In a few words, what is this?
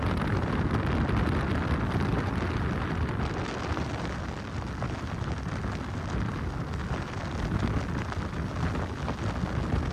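boat wind noise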